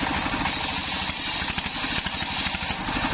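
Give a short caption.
A belt-driven homemade table circular saw, powered by a single-cylinder diesel engine running steadily, ripping waru (sea hibiscus) timber; the blade's high cutting whine comes and goes several times as boards are pushed through.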